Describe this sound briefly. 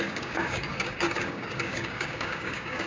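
Wire whisk clicking rapidly and lightly against the side of a heat-proof glass bowl, beating butter into warm egg yolks to emulsify a béarnaise sauce.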